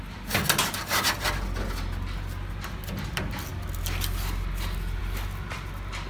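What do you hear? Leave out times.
Hand scraping on a school bus floor.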